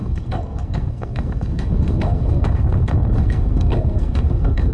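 Spinning reel being cranked fast on a lure retrieve, ticking at about four clicks a second, over heavy wind rumble on the microphone.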